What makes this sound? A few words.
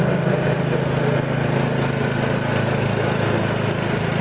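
dumper engine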